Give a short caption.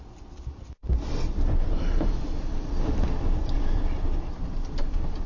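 Metal parts of a gearbox oil strainer and its housing being handled: scattered light clinks and rattles.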